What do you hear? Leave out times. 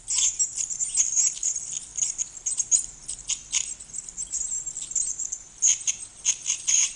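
Piezoelectric ultrasonic dental scaler (Baolai B5) with its tip working along a dog's teeth to chip off tartar: a high-pitched hissing chatter full of small clicks.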